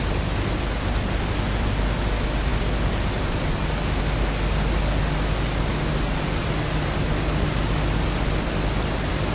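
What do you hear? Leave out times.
Steady hiss with a low, even hum underneath and nothing else: the background noise of an old video recording with no narration.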